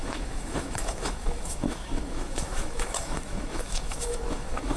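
Close-up soft crunching of powdery, silky cotton ice being bitten and chewed, a scattering of sharp irregular crunches over a low steady hum.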